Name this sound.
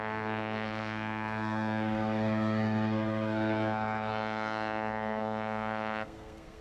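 ship horn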